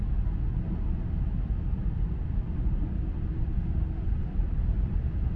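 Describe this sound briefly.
Electric local train running, a steady low rumble of wheels on rail.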